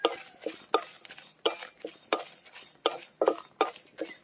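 A spatula knocking and scraping against a dry metal kadai while stirring dried red chillies and panch phoron being dry-roasted without oil, in regular strokes about two a second.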